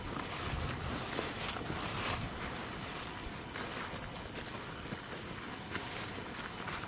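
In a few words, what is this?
insects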